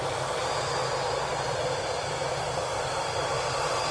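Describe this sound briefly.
Jet engines of a Batik Air airliner running as it rolls along the runway.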